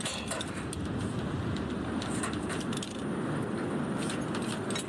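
Strong wind buffeting a small camera's microphone high up in the open, a loud, steady rumbling noise with scattered crackles and clicks through it.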